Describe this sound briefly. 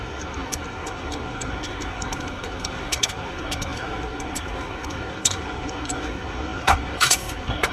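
Scattered metallic clicks and knocks of small hand tools against the steel frame of an antique boot pistol as a seized screw is worked at.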